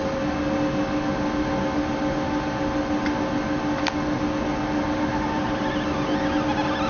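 Diode laser hair removal machine running just after being switched on: its cooling fans and water-cooling system give a steady hum with a few constant tones, with a couple of faint clicks.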